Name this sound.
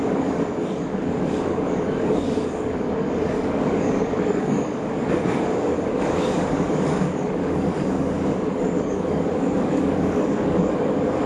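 metro train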